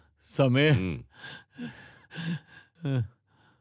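A man's voice in short bursts of film dialogue, with a long sound whose pitch wavers up and down about half a second in, like a sigh or groan, then a few brief phrases.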